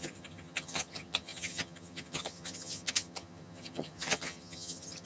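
Photocards being handled and slid into the plastic pockets of binder pages: faint, irregular clicks and rustles of card against plastic.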